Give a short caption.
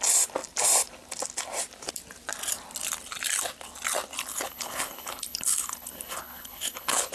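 Chewing and crunching of crispy fried snacks (squid and vegetable twigim).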